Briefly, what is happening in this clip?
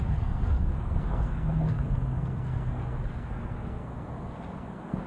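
Wind rumbling on the camera microphone, mixed with road traffic noise and a passing vehicle's hum.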